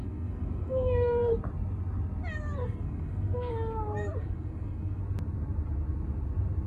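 A cat meowing three times, each call under a second long and falling in pitch, over a steady low hum.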